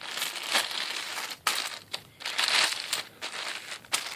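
Plastic zip-lock bags of coins crinkling and rustling in stretches as they are handled and shifted across carpet, with a few sharp clicks.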